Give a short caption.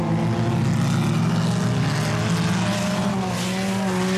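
Several four-cylinder bazou race cars running at high revs at once, their overlapping engine notes each rising and falling in pitch as the drivers accelerate and lift through the turns.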